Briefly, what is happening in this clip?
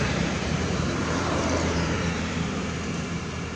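Engine of a passing motor vehicle.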